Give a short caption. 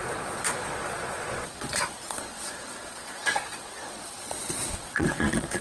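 Tools being handled at a workbench: scattered light clicks and knocks.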